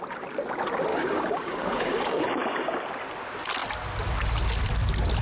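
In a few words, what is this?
water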